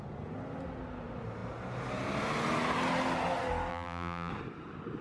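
Subaru WRX on its stock exhaust accelerating past, the turbocharged flat-four's note rising to its loudest about halfway through, then dropping and fading as the car pulls away.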